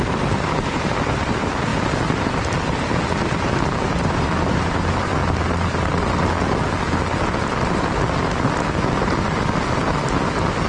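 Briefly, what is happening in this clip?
Heavy rain falling steadily, a dense even hiss of drops on surfaces, with a faint steady buzz from a faulty camera stabilizer.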